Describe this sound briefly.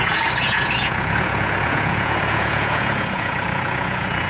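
JCB backhoe loader's diesel engine running as the machine works its front loader bucket into a pile of rubble.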